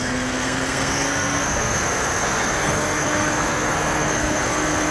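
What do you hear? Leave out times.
HobbyZone Apprentice S 2 RC airplane's electric motor and propeller on takeoff, heard through the onboard camera's microphone with wind rush.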